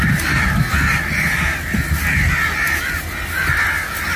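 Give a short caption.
A flock of crows cawing continuously, many calls overlapping at once.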